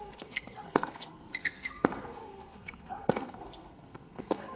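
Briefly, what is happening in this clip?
A long tennis rally on a hard court.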